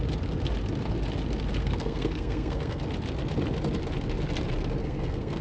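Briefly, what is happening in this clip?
Heavy rain pelting a car's roof and windshield, heard from inside the cabin as a dense patter of drops.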